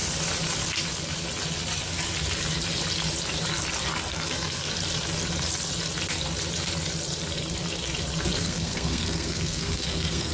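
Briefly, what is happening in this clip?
Oil sizzling steadily around banana-leaf-wrapped seer fish shallow-frying on a cast-iron griddle, with scattered crackles as the leaves splutter in the hot oil.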